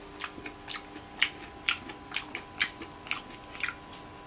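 A person chewing food close to the microphone, with short wet mouth clicks coming about twice a second.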